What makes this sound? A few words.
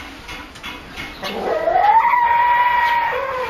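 cat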